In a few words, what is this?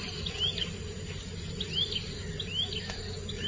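bird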